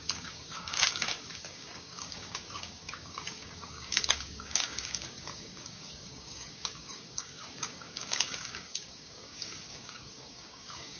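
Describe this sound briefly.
A person chewing a bite of a crispy rice marshmallow bar, with faint, irregular small crunches of the puffed rice throughout.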